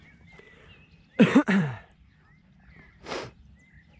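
A dog gives two quick barks, dropping in pitch, about one and a half seconds in, then a short breathy snort about a second and a half later. Faint bird chirps sound in the background.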